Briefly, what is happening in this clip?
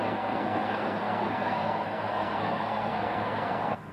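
Two Lamborghini tractors, a Formula 115 and a Racing 165, running steadily under load as they pull a seven-furrow plough through the soil.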